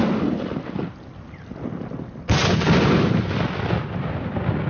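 3-inch spherical aerial firework shell: the echo of its mortar launch dies away while it climbs. About two and a half seconds in it bursts with one loud bang, its titanium salute, followed by a long rolling echo.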